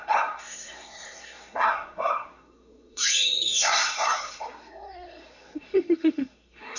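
Boxer puppy barking in a string of high-pitched yips and whines, each rising and falling in pitch and each under a second long. A quick run of four lower pulses comes a little after five and a half seconds in.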